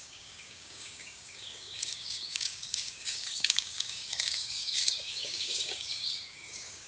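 Small birds chirping and twittering, a flurry of quick high chirps busiest through the middle few seconds, over faint outdoor background noise.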